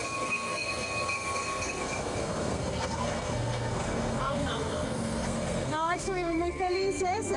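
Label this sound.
train whistle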